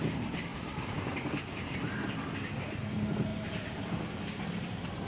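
Indoor roller coaster train running along its track, with a steady rattle and many quick clacks of the wheels on the rails.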